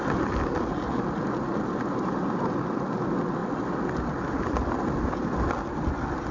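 Skateboard wheels rolling over rough asphalt, a steady rumble, the board being towed along by a running sled dog.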